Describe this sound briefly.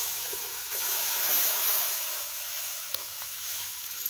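Coconut cream poured into a metal pot heated over a charcoal fire, hissing and sizzling as it hits the hot metal.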